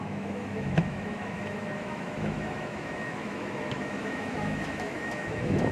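Steady machine hum, like ventilation or electrical equipment, with a faint steady high tone, in the boarding area of the Peak Tram. A single sharp click sounds about half a second in.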